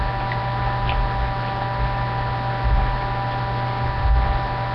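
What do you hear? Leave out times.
Steady electrical hum with a faint high whine.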